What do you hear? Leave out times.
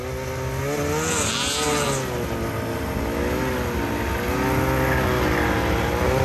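Snowmobile engines revving as the sleds ride through deep snow.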